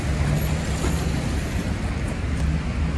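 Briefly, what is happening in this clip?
Steady road traffic on a wet multi-lane avenue: cars and buses passing with a continuous hiss of tyres on wet asphalt over a low rumble.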